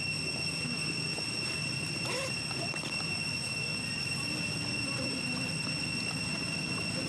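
Steady high-pitched insect drone over outdoor background noise, broken by a single sharp click about three seconds in.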